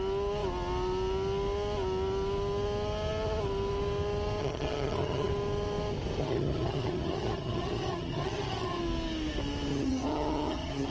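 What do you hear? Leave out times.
Kawasaki ZX-10R 1000 cc inline-four motorcycle engine in a single-seat racing prototype, revving hard under full throttle.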